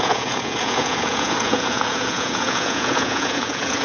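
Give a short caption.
Shark Navigator upright vacuum running on carpet, its brushroll picking up a thick layer of beads, buttons, sequins and grit. The debris crunches and clicks as it rattles up into the dust cup over a steady motor hum.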